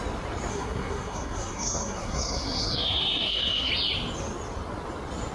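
Outdoor background hum with a high animal call about one and a half seconds in that slides down in pitch and then breaks into a fast, buzzy trill for about a second; faint high chirps come and go.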